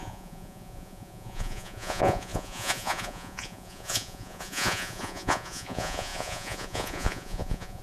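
Glossy magazine pages being handled and turned, paper rustling and crinkling, with a sharp knock about two seconds in.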